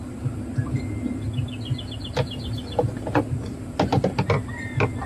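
Sharp knocks and clicks from a car instrument cluster and soldering iron being handled on a wooden table: a quick run of them about four seconds in, the loudest about five seconds in. A bird chirps in a fast trill around two seconds in, over a steady low hum.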